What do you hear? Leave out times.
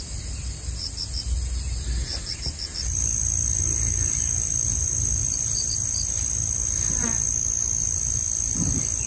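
Insects calling in rural surroundings.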